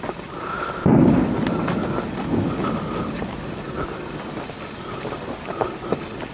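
A single sudden bang about half a second in that dies away over about a second, with a few faint clicks near the end.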